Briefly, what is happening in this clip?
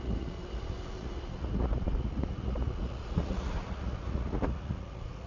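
Motor scooter's engine running at a steady cruise, with wind rumbling on the microphone.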